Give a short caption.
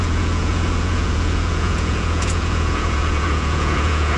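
Helicopter turbine engine and rotor running: a loud, steady low drone over a constant rushing noise.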